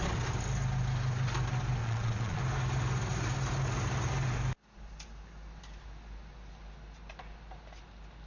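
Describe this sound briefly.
Case backhoe loader's diesel engine running steadily, heard from the operator's seat as the machine moves.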